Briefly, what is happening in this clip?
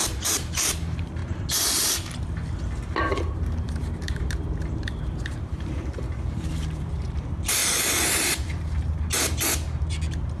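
Aerosol carburetor cleaner sprayed in a long series of short hissing bursts onto a Briggs & Stratton 140cc OHV lawnmower carburetor, washing the grime off its outside.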